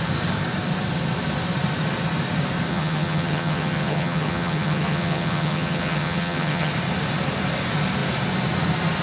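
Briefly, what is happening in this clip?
Marine One helicopter's turbine engines running steadily on the ground.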